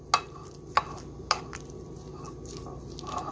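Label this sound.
spoon stirring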